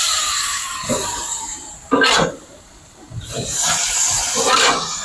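Chicken breasts being flipped onto hot grill grates, three times over: each flip is a sharp clack followed by a sizzle that fades over a second or two. The first clack is the loudest.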